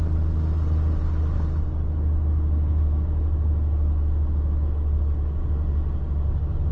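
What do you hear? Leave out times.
Caterpillar 3406B inline-six turbo diesel of a cabover semi droning steadily at highway cruise, heard from inside the cab along with road noise.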